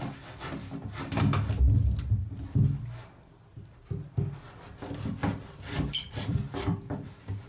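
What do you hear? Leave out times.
Kitchen knife sawing through a raw yam tuber in irregular rasping strokes.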